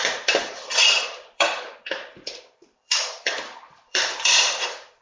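Wooden spoon stirring diced vegetables and butter in a nonstick pot, scraping and knocking against the pot in a quick, uneven run of strokes.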